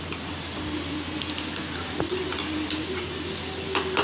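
A spoon stirring a wet garlic and dried-chilli paste in a steel mixer-grinder jar, clinking sharply against the jar several times: a few close together around the middle and two near the end, over a faint steady hum.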